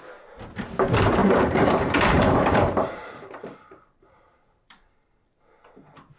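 A wooden closet door rattling and banging in its frame for about three seconds, building to its loudest in the middle and then dying away, followed by a few faint clicks.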